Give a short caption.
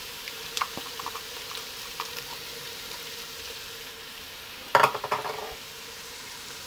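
Chopped peppers, onion, tomato and garlic sizzling gently in oil in a pan while being stirred, with small clicks of the utensil.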